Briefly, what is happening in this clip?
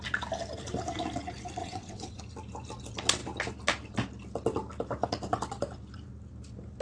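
Close-miked mouth sounds of eating rice and stew by hand.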